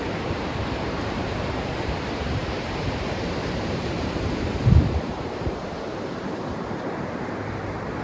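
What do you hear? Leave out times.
Small ocean waves breaking and washing up the sand close by, a steady rush of surf, with low wind buffeting on the microphone.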